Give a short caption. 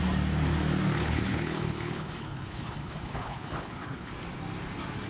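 Road traffic.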